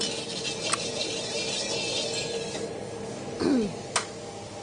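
Metal ladle clinking, knocking and scraping against a stainless-steel wok, over a steady hiss.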